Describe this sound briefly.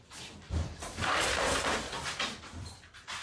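Household handling noises: scattered knocks.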